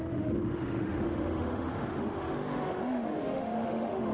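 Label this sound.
race car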